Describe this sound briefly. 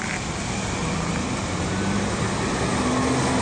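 Emergency vehicle siren wailing in slow rising and falling sweeps, getting louder.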